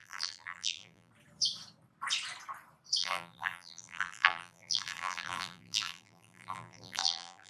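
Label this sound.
water splashing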